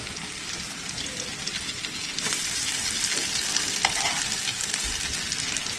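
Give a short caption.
Food frying in a pan, sizzling steadily, with a utensil stirring and clicking against the pan.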